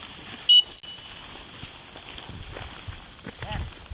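A single short, sharp blast on a dog-training whistle about a second in, the loudest sound here: the one-toot signal a retriever handler uses to stop the dog and make it sit.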